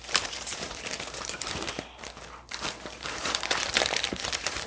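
Clear plastic zipper bag crinkling and rustling in the hands as a wrapped bundle of chicken bones is pushed into it, in an irregular run of crackles that is busiest in the second half.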